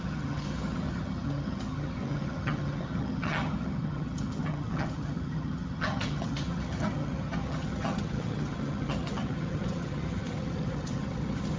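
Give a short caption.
A John Deere excavator's diesel engine runs steadily while the machine drags an uprooted tree and brush. Branches crack and snap several times, in sharp single cracks spread through the stretch.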